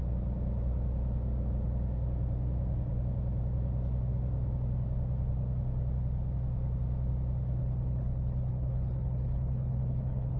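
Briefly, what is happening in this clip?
Scania P410 truck's diesel engine running steadily as the truck drives along, with tyre and road noise.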